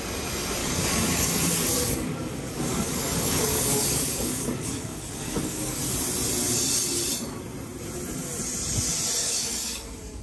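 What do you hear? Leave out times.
SBB double-deck train pulling in along the platform.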